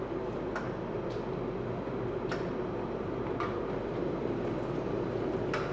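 Scattered sharp clicks and light knocks of a glass and bottles being handled on a counter and kitchen scale, over a steady background hum. Near the end, milk starts pouring from a jug into a tall glass.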